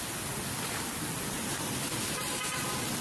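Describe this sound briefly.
Steady low outdoor rumble.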